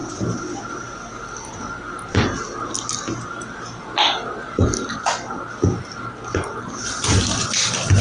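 Two hairless cats play-fighting on a bed: scattered soft taps, thumps and rustles of paws and bodies on the bedding, sparse at first and busier near the end.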